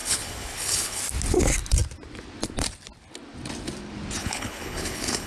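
Dry leaves and twigs rustling as a hand works in a leafy rock crevice, mixed with knocks from handling the handheld camera: a cluster of sharp knocks about one and a half seconds in and two more about two and a half seconds in. After a short lull, steady rustle and footsteps on a leafy dirt trail.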